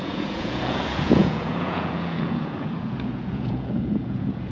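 Sedan's engine running under load as it drives slowly out through deep fresh snow, with its tyres pushing through the snow. There is a short thump about a second in.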